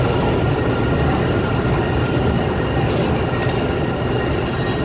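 Steady low rumble of an underground metro station, with a faint high whine, slowly easing.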